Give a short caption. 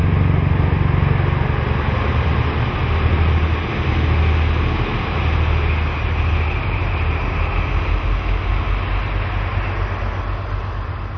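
Diesel engine of a JNR DD14 rotary snowplough locomotive passing close by, first a steady low drone.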